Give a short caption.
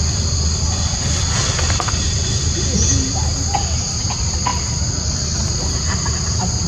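Steady insect chorus in forest undergrowth: a continuous high, even buzz.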